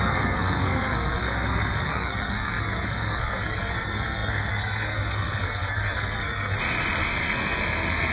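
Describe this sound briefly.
Small solar-heated Stirling engine running steadily, its flywheels spinning.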